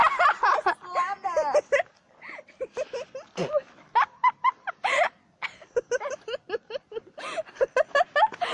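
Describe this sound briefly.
Girls' voices making short, loud non-word noises of disgust, gagging and coughing sounds mixed with squeals, as a reaction to the taste of dog food.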